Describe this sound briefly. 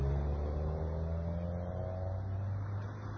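A new Toyota Land Cruiser being unloaded from the steel ramps of a car-carrier trailer.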